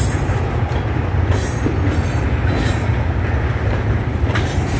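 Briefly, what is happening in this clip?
Freight cars of a Norfolk Southern mixed manifest freight train rolling past: a steady low rumble of wheels on rail.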